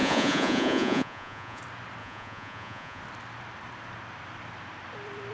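Steady hiss of steam from the standing Victorian Railways R-class 4-6-4 steam locomotive R707, with a low hum underneath. The first second is a much louder rushing noise that cuts off abruptly, and a steady tone comes in near the end.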